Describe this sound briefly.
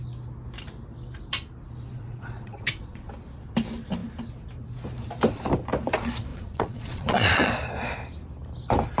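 Handling noise in a home workshop: scattered light clicks and taps.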